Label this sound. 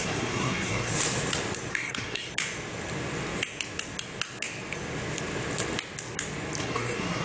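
newspaper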